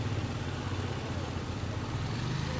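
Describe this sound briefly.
Motorcycle engine running steadily at low speed while riding through knee-deep flood water, with the water washing and splashing around the wheels.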